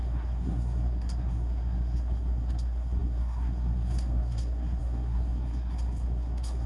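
Scattered computer mouse clicks, several of them in quick pairs, over a steady low hum.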